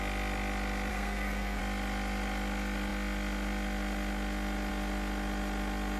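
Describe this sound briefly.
Krups Nespresso capsule machine's pump running steadily with a low hum as an espresso pours into a mug.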